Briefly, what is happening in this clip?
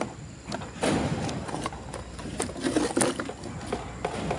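Wooden formwork boards being handled and knocked into place around a concrete column footing: scattered sharp knocks and scrapes at irregular intervals, with a few light hammer taps.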